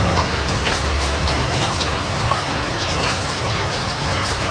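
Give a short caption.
Steady water noise: a dense, fine pattering and splashing, with a few sharper drips standing out above it.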